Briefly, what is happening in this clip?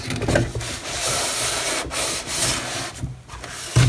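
Cardboard box and the LDPE-plastic-wrapped inner package scraping and rustling against each other as the package is slid out of the box, with a few sharp knocks.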